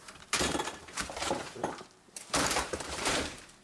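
Metal clatter of a wrench working a bolt on a car seat's steel frame and rails, in two loud bursts of rapid clicks and knocks, the first starting about half a second in and the second about two and a half seconds in.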